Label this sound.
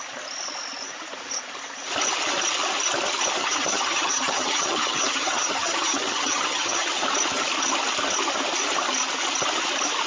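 stream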